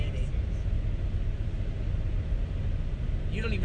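Steady low road and engine rumble inside the cabin of a moving car. A voice comes in briefly near the end.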